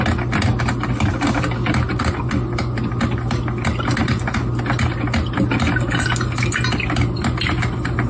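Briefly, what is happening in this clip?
Drip coffee maker heating and brewing: a dense, irregular run of small crackling pops and clicks over a steady low hum.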